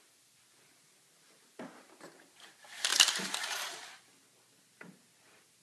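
A few soft thumps, then a clattering rattle of many quick clicks lasting about a second, from something being handled.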